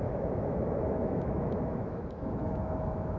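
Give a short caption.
Jet noise from a C-32, the Boeing 757 used as the smaller Air Force One, climbing away overhead: a steady rumble on its twin turbofans with a faint held whine.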